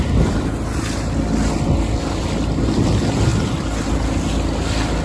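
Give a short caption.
Wind buffeting the microphone and water rushing and splashing along the hull of a small inflatable boat under way, with a small outboard motor's steady hum underneath.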